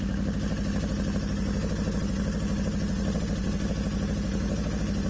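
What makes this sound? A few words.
motorcycle engine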